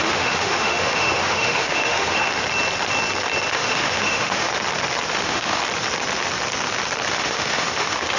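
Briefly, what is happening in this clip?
Steady rain falling.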